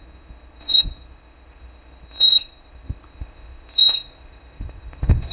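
Tektronix 2236 oscilloscope giving a short high beep with a click at its start, four times at about one-and-a-half-second intervals, as it keeps switching itself on and off from a power-supply fault. A low thump comes near the end.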